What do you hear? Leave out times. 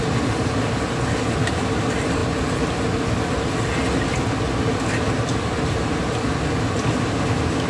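Steady low rumble and hum around a pot of oil and sugar heating over a high gas flame, with no change in level and no distinct sizzle or stirring sound standing out.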